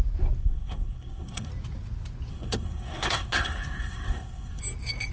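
Scattered metal clicks and taps of hands and tools working on a mini Jeep's shifter linkage, with one sharp clank about three seconds in and a short metallic ringing after it.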